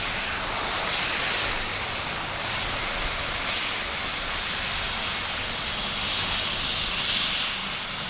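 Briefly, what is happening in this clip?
AgustaWestland AW139 twin-turbine helicopter running at a steady level: a low rotor hum under a thin, high turbine whine.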